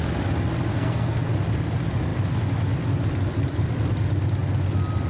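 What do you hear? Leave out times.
Light limited super stock pulling tractor's turbocharged diesel engine running flat out under full load as it drags the weight sled, a loud, steady, deep drone.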